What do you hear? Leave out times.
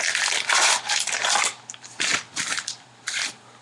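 A trading card box's packaging being torn and opened by hand.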